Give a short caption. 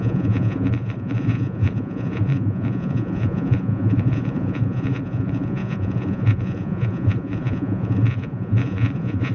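Jet airliner cabin noise in cruise: a steady, even drone of engines and airflow, heaviest in the low pitches.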